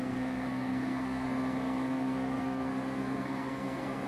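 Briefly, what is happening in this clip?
JR E231 series electric train running between stations, with a steady traction-motor whine that creeps slowly up in pitch.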